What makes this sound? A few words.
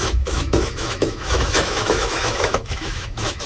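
shaving brush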